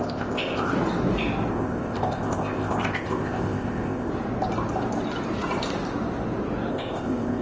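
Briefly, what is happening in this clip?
Vinegar poured slowly from an upturned bottle into a Thermomix TM6's stainless steel mixing bowl, falling in small, irregular drips and splashes.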